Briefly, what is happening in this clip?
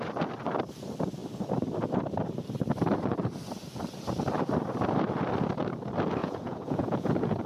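Wind buffeting the microphone in uneven gusts.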